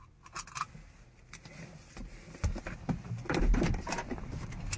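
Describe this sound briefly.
The driver's door of an Audi S5 coupe is unlatched and swung open from the inside, with scattered clicks and rattles.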